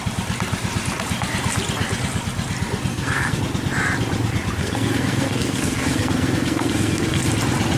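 25 hp Peter diesel engine running steadily with a fast, even beat while driving a belt-driven centrifugal irrigation pump. The running grows somewhat louder about halfway through. A few crow caws sound over it.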